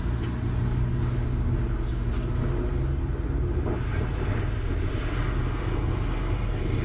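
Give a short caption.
Truck engine and road noise rumbling steadily while riding on its open flatbed, mixed with the street traffic of motorcycles and cars around it.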